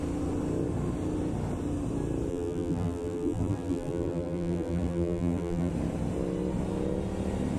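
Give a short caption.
Sport motorcycle engines running at road speed under wind rush on a helmet camera. The engine note rises and falls with the throttle.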